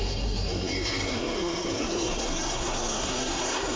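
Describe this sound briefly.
Jet engine spooling up: a whine rising steadily in pitch over a heavy low rumble.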